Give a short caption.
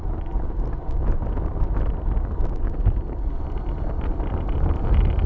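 Steady wind rush on a bicycle-mounted camera's microphone while riding at race speed, with tyre noise on wet tarmac and frequent small rattling clicks from the bike and mount.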